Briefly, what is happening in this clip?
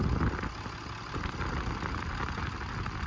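Cummins 6.7-litre turbo-diesel in a Ram 5500 work truck idling steadily.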